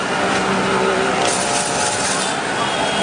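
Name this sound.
ice shaver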